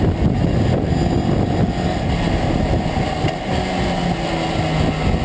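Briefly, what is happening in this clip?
Race pickup truck's engine heard from inside the cab, revving up through the gears in a series of rising climbs, each dropping back at a gear change or a lift for a corner.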